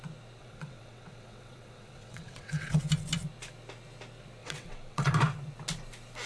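Light clicks and clatter of hand tools being handled and set down at a workbench, in two short clusters about two and a half and five seconds in, over a steady low hum.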